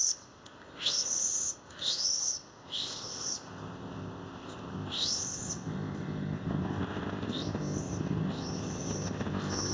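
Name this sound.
marmoset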